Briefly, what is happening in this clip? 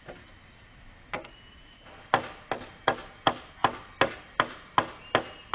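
A blade chopping at green bamboo poles.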